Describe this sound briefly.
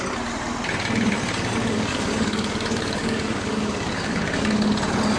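A farm tractor's engine running steadily, with an even drone throughout.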